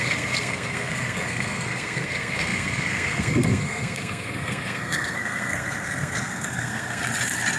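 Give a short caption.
Combine harvester running steadily while cutting mustard, a dense engine and machinery noise with a high whine and scattered clicks.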